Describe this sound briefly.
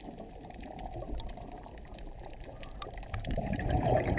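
Scuba diver breathing through a regulator underwater, heard muffled through the water.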